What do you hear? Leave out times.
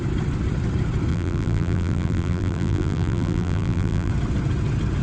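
Radial engines of a Lockheed Model 12 twin running at idle just after start-up, heard close beside the right engine nacelle: a loud, steady rumble with a rapid, uneven throb.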